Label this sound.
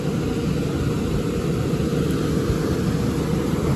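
background noise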